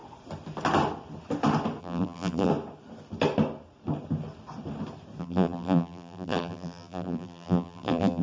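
Irregular knocks, bumps and rustling as things are handled in and around a cardboard shipping box, roughly one or two knocks a second.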